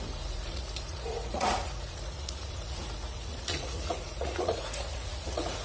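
Poori paratha frying in hot oil with a faint sizzle, and a spatula knocking against the pan a few times as the bread is worked and turned; the sharpest knocks come about one and a half seconds in and near the end.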